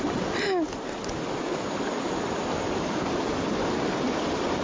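Shallow river running over rocks, a steady rush of water. A little under a second in, a brief sound that falls in pitch stands out above it.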